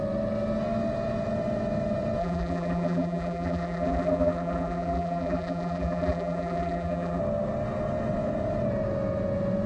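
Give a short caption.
Radio-controlled aircraft in flight, its motor and rotors giving a steady multi-tone whine.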